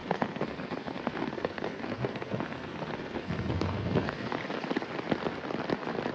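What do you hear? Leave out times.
Heavy rain falling steadily, a dense, even patter of drops.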